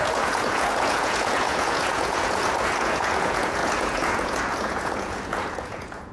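Applause: many hands clapping steadily, fading out near the end.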